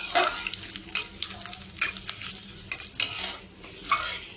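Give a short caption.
Cumin seeds, bay leaves and a dried red chilli sizzling in hot oil in a kadai.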